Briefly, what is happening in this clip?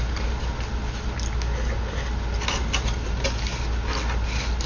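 Eating sounds: scattered small clicks, rustles and scrapes of fingers picking food out of a foam takeout container, with chewing, over a steady low hum.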